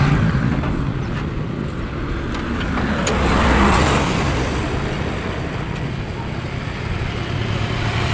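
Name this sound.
knocking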